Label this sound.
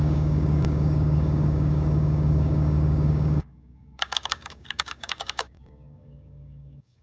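vehicle cabin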